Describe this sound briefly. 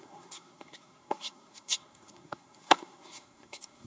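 Tennis rally on a hard court.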